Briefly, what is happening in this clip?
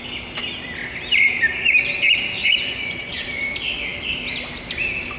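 Birdsong.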